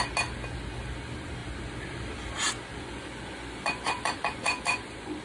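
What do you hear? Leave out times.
A metal foam skimmer tapped rapidly against the rim of a ceramic bowl to knock the skimmed jelly foam off, giving bright ringing clinks.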